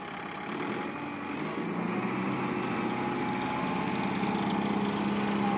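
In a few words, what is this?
tractor engine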